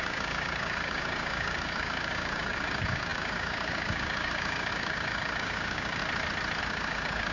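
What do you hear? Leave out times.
Italian level-crossing warning bells ringing in a steady rapid stream while the crossing is closed, over the low idle of waiting vehicles' engines.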